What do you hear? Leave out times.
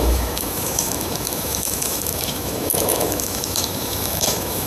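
Silicone mould being flexed and peeled off a cured epoxy resin coaster: faint, scattered crackles and clicks as the silicone releases from the resin.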